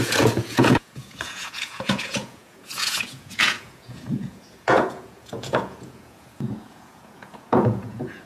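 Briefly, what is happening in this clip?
Cooking utensils being unpacked.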